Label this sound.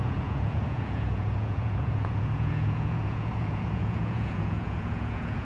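traffic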